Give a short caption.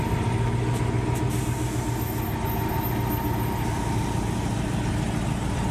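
A lifted 1990s Ford crew-cab pickup's engine running as the truck rolls slowly past.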